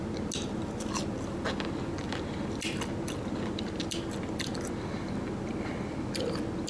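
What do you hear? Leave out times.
A person eating a grape Kool-Aid dill pickle: biting and chewing, with sharp irregular crunches throughout.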